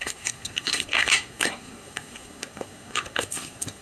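Crinkling and light clicking of things being handled: a short flurry about a second in, then a few scattered faint clicks.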